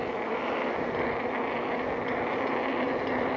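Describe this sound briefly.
Riding noise of a mountain bike heard from a body-mounted action camera: steady wind rush on the microphone and tyres rolling on pavement.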